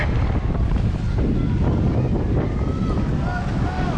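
Wind buffeting the microphone: a steady low rumble, with faint voices in the distance.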